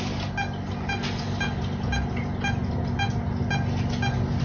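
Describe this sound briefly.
Veterinary patient monitor giving evenly spaced short beeps in time with the anaesthetised dog's pulse, over a steady low hum of theatre equipment. A few sharp metallic clicks of surgical instruments break in.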